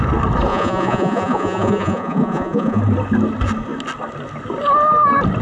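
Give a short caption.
Underwater sound of a scuba diver breathing through a regulator.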